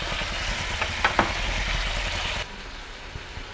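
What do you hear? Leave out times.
Curry masala with water just added sizzling in a non-stick kadai as it is stirred with a slotted metal spatula.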